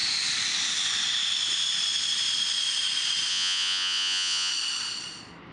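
F-15 fighter's twin jet engines running as it taxis: a loud roar with a high whine that slowly falls in pitch, cutting off suddenly about five and a half seconds in.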